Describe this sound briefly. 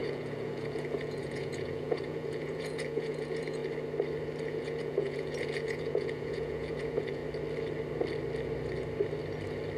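Steady hum of a live ceremony broadcast played through a television speaker.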